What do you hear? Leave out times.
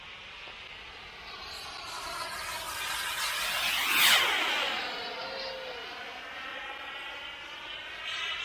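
Radio-controlled model jet making two fast low passes.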